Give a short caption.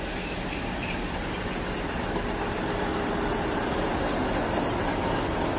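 Passenger coaches rolling slowly past on the rails, with a thin, steady high wheel squeal early on and a few clicks from the rail joints.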